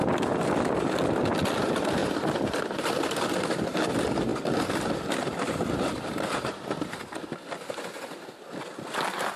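Flexible Flyer sled's steel runners scraping and crackling over icy, crusted snow as it slides downhill. The sound fades steadily as the sled slows, with a brief louder scrape near the end.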